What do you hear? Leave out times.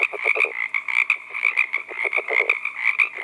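Male California red-legged frog giving its advertisement call: three short bouts of low, rapid stuttering notes, the last more drawn out, over a steady higher-pitched pulsing background.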